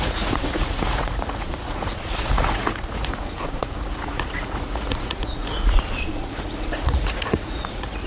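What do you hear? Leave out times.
Riverbank ambience: birds calling over a steady low rumble of wind on the microphone, with footsteps through grass and a few sharp clicks from handling the spinning rod and reel.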